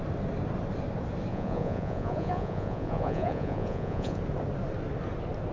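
Steady background hubbub of a busy exhibition hall, with faint distant voices and one short sharp click a little past the middle.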